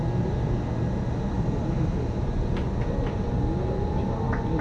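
Steady hum of a stopped Kintetsu 80000 series 'Hinotori' electric train and its air conditioning at a station platform, under crowd chatter. A few sharp clicks come around the middle and again near the end.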